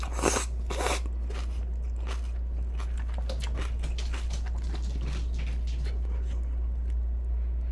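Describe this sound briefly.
Close-miked eating of yeolmu naengmyeon: crisp crunching and chewing of young radish kimchi and noodles, with many fine clicks. A few loud slurps of noodles or broth stand out.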